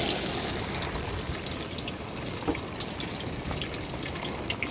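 Hot oil sizzling and crackling in a large metal wok as a whole marinated rabbit deep-fries, a steady hiss with scattered small pops. The sizzle is strongest at first, as the meat goes in, and eases slightly after.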